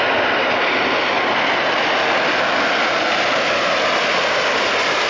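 Airbus A340-600 jet airliner on its landing roll just after touchdown, its Rolls-Royce Trent turbofans running loud and steady in reverse thrust.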